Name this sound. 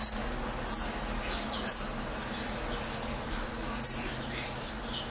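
finch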